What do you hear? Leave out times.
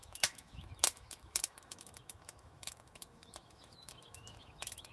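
Wood fire crackling in a mesh-screened fire pit.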